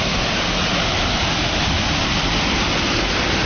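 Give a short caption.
Waterfall pouring from a rock ledge into a plunge pool: a steady rush of falling water, growing slightly louder as it goes on.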